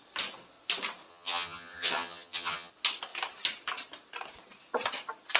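Footsteps on a hard floor, about two steps a second, each one a short, sharp slap.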